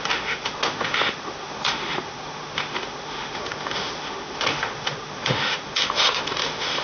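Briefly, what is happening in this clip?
Dog's claws clicking and scraping on a hard desktop as it paws at a toy, in scattered short taps and scratches.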